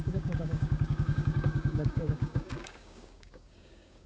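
Motorcycle engine idling with an even, rapid beat of firing pulses that stops about three seconds in.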